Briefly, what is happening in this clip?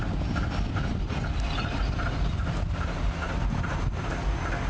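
Large diesel locomotive standing with its engine idling, a steady low running note with an even, repeating pulse.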